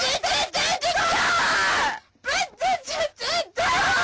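A puppeteer's high-pitched voice screaming loudly without words. It goes in quick short yells, with a longer held scream from about one to two seconds in and another starting near the end.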